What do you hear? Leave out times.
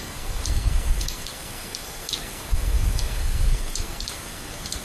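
Computer mouse clicks, short and sharp, scattered at irregular intervals.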